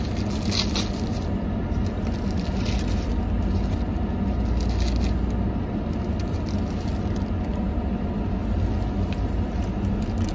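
Car engine idling, a steady low rumble heard inside the cabin, with the crinkle of a paper sandwich wrapper being opened now and then.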